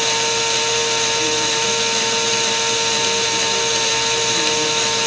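A Lego model's small electric motor running steadily, turning a train of plastic gears: an even, unchanging whine.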